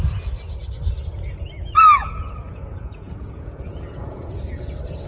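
A single short, loud animal call about two seconds in, dropping in pitch at its end, over a faint low rumble.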